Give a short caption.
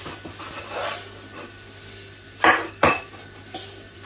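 Scattered knocks and clatters of a rolling pin and kitchen utensils on a countertop as dough is rolled out. There are about ten sharp hits.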